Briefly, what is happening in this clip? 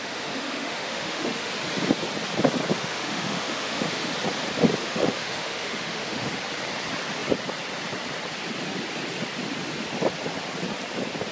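Steady rushing of a mountain waterfall, Stigfossen, tumbling down the gorge, with a few brief gusts of wind buffeting the microphone.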